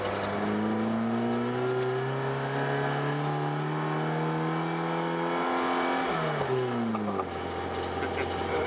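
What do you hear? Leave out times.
Car engine heard from inside the cabin, pulling uphill.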